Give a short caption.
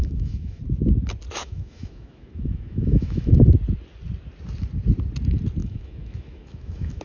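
Wind buffeting an outdoor microphone, coming in uneven low rumbling gusts, with a few sharp clicks from handling.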